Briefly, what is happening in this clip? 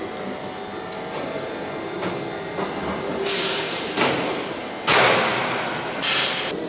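Short, sharp hisses of compressed air from a pneumatic hand tool worked on a Lancaster's aluminium wing frame, about nine of them in three groups, each starting suddenly and fading away. A steady workshop hum runs underneath.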